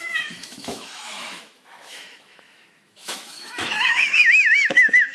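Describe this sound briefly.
A cat and a puppy scuffling on a tile floor: sharp slaps and paw knocks, with the cat hissing.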